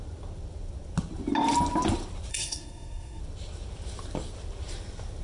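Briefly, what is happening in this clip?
A drinking glass of juice knocked over onto a wooden tabletop: a sudden clatter with a brief ringing note from the glass.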